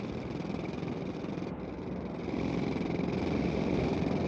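Engine of construction-site machinery running, a dense mechanical rumble that grows a little louder about halfway through.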